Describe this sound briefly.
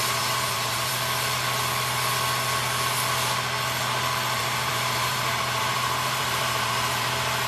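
General Motors (EMD) GT22CW diesel-electric locomotive's two-stroke diesel engine running steadily at full throttle in notch 8.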